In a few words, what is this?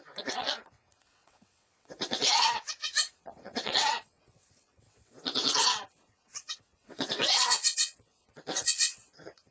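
goat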